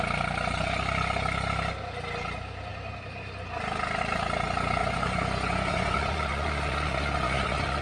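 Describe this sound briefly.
Eicher tractor's diesel engine running under load as it hauls a cage-wheeled puddler through mud.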